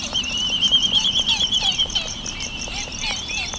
United States Minor Outlying Islands - Laysan albatross and Bonin petrel soundscape ...
Laysan albatross and Bonin petrel soundscape ... Sand Island ... Midway Atoll ... laysan calls and bill clapperings ... bonin calls and flight calls ... crickets ticking ... open lavalier mics ... warm ... blustery ...